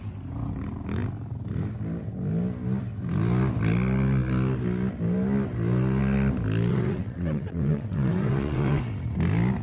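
Small single-cylinder pit bike engine revving up and down over and over, its pitch rising and falling every second or so.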